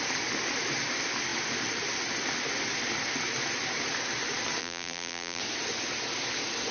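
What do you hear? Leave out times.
Water spilling from a stone-wall spout into a small pool, with the pool water churning: a steady, even rush and splash of falling water.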